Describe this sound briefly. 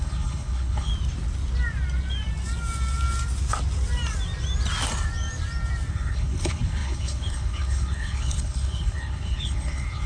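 Rural outdoor ambience: small birds chirping and calling over a low, steady rumble, with a few sharp, separate taps as a knife cuts on a wooden board.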